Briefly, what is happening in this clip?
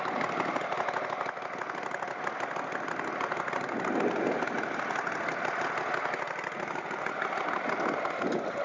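Go Devil long-tail mud motor with a modified twin exhaust, running steadily.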